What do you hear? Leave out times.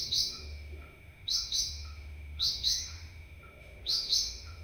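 Sunbird call.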